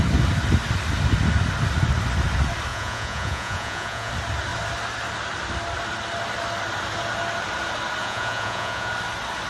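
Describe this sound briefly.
Freightliner Class 66 diesel locomotive (EMD two-stroke V12) running as it hauls a freight train of open wagons past, with a steady rumble.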